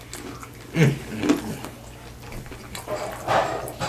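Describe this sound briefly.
A dog barking a few times.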